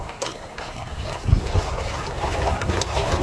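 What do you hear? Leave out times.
Water trickling and lapping against the hull of a small poplar-plywood proa under sail.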